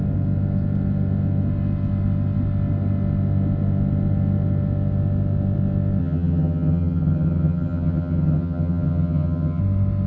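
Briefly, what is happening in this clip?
Boeing 777-300's Rolls-Royce Trent engines at takeoff thrust, heard inside the cabin as a loud steady rumble.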